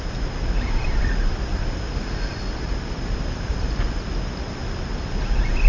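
Steady muffled low rumble of wind and water heard through a GoPro's waterproof housing, with a few light clicks or knocks near the end.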